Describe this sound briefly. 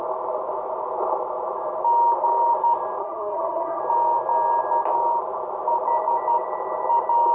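Morse code (CW) on the 40-metre band from a homebuilt 1Watter QRP transceiver: a keyed code tone over band hiss narrowed by an audio filter.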